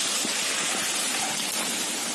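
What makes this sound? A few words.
rustling leaves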